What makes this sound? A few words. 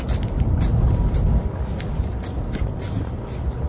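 footsteps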